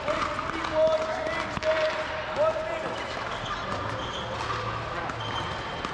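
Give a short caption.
Sharp pops of pickleball paddles striking plastic balls, many scattered irregularly through, with players' voices talking underneath.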